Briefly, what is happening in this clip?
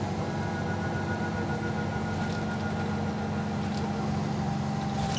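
MAN Lion's City bus heard from inside while under way: a steady diesel engine drone with road noise, and a few sharp rattles of the bodywork.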